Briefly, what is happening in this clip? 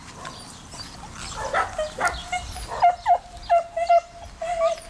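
Small dogs yapping and barking at play.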